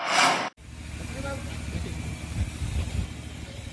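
A short whoosh at the very start, then outdoor background noise with a low rumble and faint voices.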